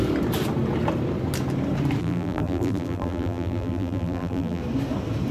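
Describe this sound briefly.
Plastic toys clattering and splashing as they are handled in a basin of water, with a few sharp clicks, over a steady low hum.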